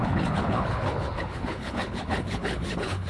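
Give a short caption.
Hand paint scraper scraping stripper-softened, blistered paint.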